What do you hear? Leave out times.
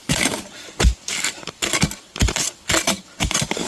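Metal digging bar striking and prying into soil while bamboo shoots are dug out, a run of sharp knocks and dull thuds.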